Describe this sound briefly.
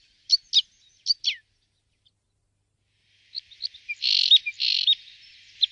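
Two-barred crossbills calling.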